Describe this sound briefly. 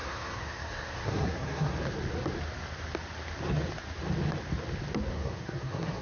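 Electric motor and gears of an RC crawler whining in bursts as it drives, stopping and starting several times, over a steady crackle of tyres on wet twigs and leaf litter.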